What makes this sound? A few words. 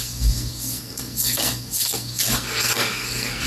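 playing cards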